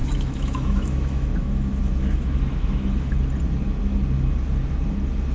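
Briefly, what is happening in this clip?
Water poured from a bottle into a light-up LED cup.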